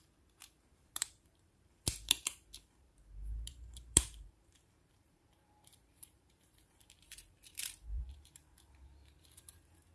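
Small plastic-and-metal lanyard clip and metal ring handled in the fingers: scattered clicks and light rattles, the sharpest about two and four seconds in, with soft low thumps of hands against the table.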